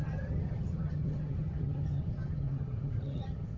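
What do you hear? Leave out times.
Cabin sound of a New Routemaster (Wrightbus NB4L) hybrid double-decker bus under way.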